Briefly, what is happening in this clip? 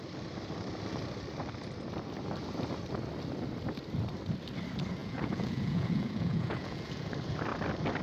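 Small motorcycle riding along a rough road, its engine running steadily under heavy wind buffeting on the microphone.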